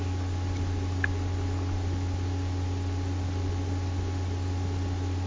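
Steady low electrical hum with a faint hiss, unchanging throughout, and no speech.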